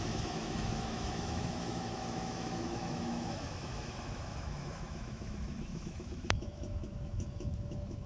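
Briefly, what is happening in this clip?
Mercury 8 hp outboard motor running on a small boat.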